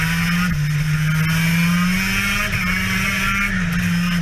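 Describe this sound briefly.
TM KZ10B 125 cc two-stroke kart engine at race pace, heard from the kart. Its revs climb and drop again and again through the lap.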